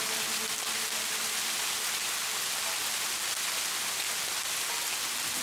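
Steady rain, an even hiss with scattered single drops ticking through it.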